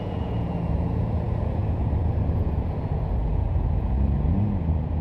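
Honda Gold Wing motorcycles riding slowly past at low engine speed, a steady low engine hum. About four seconds in, one engine's pitch briefly rises and falls as a bike passes close.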